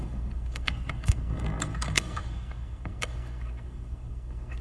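Phone being handled and picked up: scattered sharp clicks and knocks against its microphone, over a steady low hum.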